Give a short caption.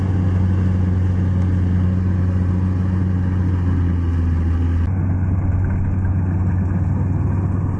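Kubota DC70 rice combine harvester's diesel engine running steadily under load while it harvests rice.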